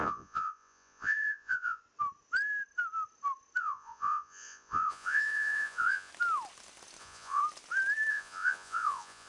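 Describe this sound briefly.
A person whistling a tune, a clear single line of notes sliding up and down.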